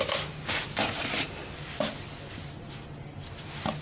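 Hands handling bread dough on a floured wooden worktop and a kitchen scale: a few short knocks and scuffs in the first second as a dough piece is lifted and set down, then one sharp knock about two seconds in.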